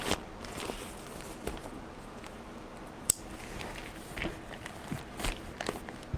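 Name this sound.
bag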